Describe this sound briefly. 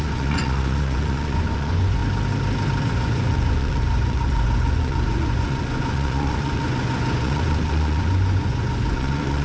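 Kubota L6060 tractor's four-cylinder diesel engine idling steadily, with a steady whine above it.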